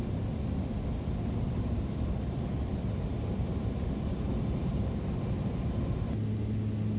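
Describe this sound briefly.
Light high-wing propeller plane's engine and propeller heard from inside the cabin.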